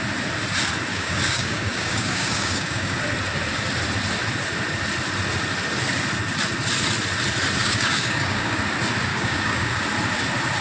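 Steady rushing hiss of several high-pressure fire hose jets spraying water onto a burning power transformer, with a few brief crackles.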